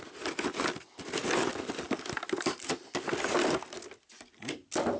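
Clear plastic packaging crinkling and crackling as hands work at it, in a dense run of sharp crackles with two short lulls, about a second in and again around four seconds in.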